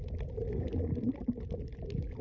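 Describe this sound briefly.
Muffled underwater rumbling and sloshing from water moving around a submerged camera, uneven in level, with many short sharp clicks scattered through it.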